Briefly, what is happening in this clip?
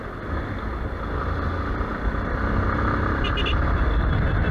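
Yamaha XTZ 250 Ténéré motorcycle on the move: its single-cylinder engine running at low road speed as the bike slows, under a steady rush of wind and road noise.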